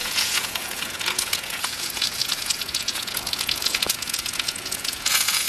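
Steak fat caps sizzling as they sear in hot avocado oil in carbon steel and cast iron skillets: a steady, dense crackle of spitting fat that swells louder about five seconds in.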